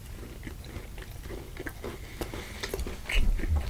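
A person biting and chewing a soft brownie: faint, scattered mouth clicks that get louder in the last second.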